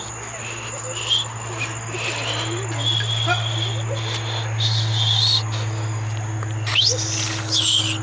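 Crickets trilling steadily in a high, even tone over a low steady hum, with a few short louder sounds near the end.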